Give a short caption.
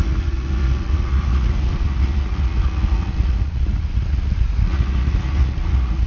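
Honda CG125's single-cylinder four-stroke engine running at speed under a heavy low rumble of wind noise.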